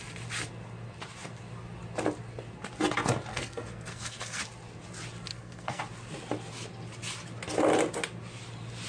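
Scattered knocks and clatter of hard objects being handled and set down, the loudest cluster near the end, over a steady low hum.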